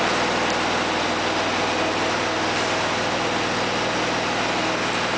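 Steady, loud drone of machinery on an airport apron: an engine-like hum made of several unchanging tones over a rushing noise, with no rise or fall.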